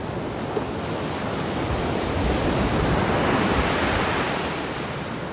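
Rushing outdoor noise like wind or distant surf, swelling to a peak about three and a half seconds in and easing off.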